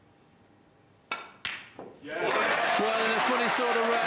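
Snooker cue striking the cue ball with a sharp click, then the cue ball clicking against the blue about a third of a second later and a softer knock as the blue drops into the pocket. Audience applause starts straight after and builds to loud.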